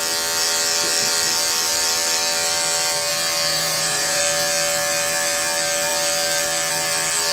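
Andis five-speed electric dog grooming clipper running steadily with an even motor buzz while trimming around a dog's face.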